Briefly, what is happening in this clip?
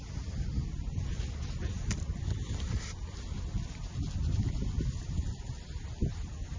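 Wind buffeting the microphone in a steady low rumble, with faint scratching as gloved fingers rub dirt off a small metal find.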